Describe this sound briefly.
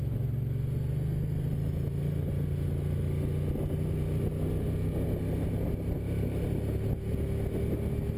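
Ducati 900FE's air-cooled V-twin engine running on the move. Its note falls slowly over the first two-thirds as the bike eases off.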